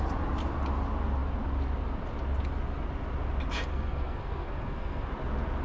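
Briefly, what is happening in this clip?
Steady low rumble of an idling truck engine.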